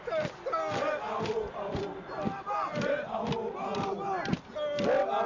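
A group of Zulu men chanting and shouting war cries together, many voices overlapping, with sharp beats about twice a second.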